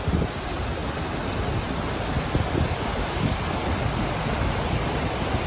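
Fast-flowing Narmada river rushing over the rapids by the Dhuandhar waterfall: a loud, steady roar of water, with wind buffeting the microphone.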